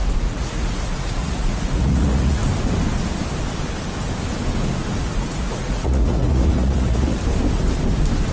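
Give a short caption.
Thunderstorm: steady rain with thunder rumbling several times.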